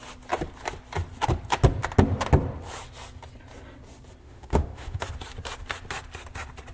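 Hands pressing and pushing a carpet-style bed mat down onto hook-and-loop strips on a pickup bed floor, so the hook-and-loop catches and the mat seats. Irregular dull knocks and rubbing, heaviest about one and a half to two and a half seconds in, with one sharp knock about halfway through.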